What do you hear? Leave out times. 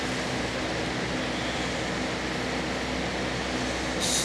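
Cap of a two-liter plastic soda bottle twisted open.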